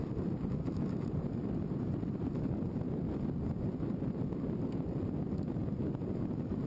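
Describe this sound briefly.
Wind buffeting the microphone of a handlebar-mounted GoPro Hero 2 on a moving bicycle ridden in a strong wind: a loud, steady low rumble.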